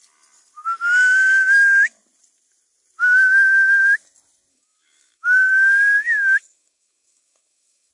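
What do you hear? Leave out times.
A person whistling to drive a herd of cattle.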